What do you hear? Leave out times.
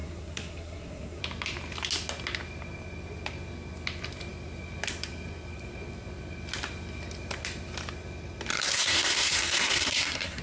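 A metallised plastic snack bag crinkling as it is handled and turned over. It comes in bouts.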